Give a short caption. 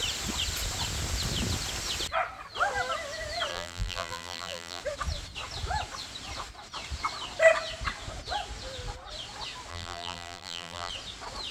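Free-range chickens calling.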